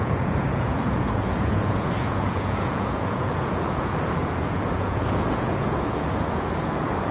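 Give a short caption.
Metro train running.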